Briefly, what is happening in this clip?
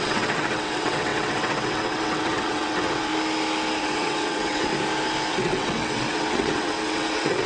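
A few soft knocks.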